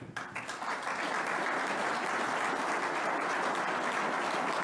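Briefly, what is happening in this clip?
Audience applauding.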